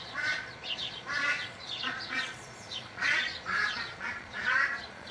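Birds calling: a quick run of short, harsh calls mixed with higher chirps, loudest a little past the middle.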